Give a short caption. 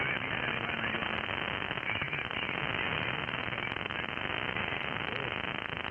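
Receiver audio from an SDR dongle running SDR Console on the 80-meter band in lower sideband with a 3.6 kHz-wide filter: a heavy, steady hiss of band noise and static with a weak voice barely showing through.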